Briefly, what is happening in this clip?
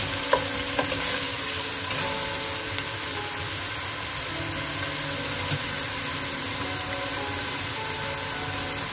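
Chopped onions sizzling in hot olive oil in a stainless steel pot, being sautéed to a light brown.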